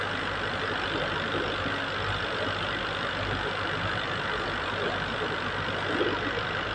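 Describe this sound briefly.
Steady mechanical hum, like an engine or motor running, over faint outdoor background noise, with no distinct events.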